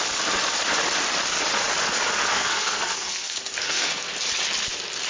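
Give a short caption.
Washed river-rock pebbles pouring from a plastic bucket and being spread by hand, a continuous dense clattering and rattling of stone on stone. It breaks off abruptly several times.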